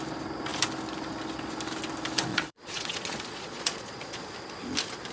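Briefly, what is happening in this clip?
Long split-bamboo strips rattling, clacking and tapping against each other as they are handled and woven into a lattice pig cage: an irregular scatter of sharp clicks and light knocks.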